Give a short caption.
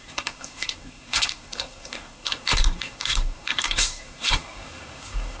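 Kitchen handling sounds.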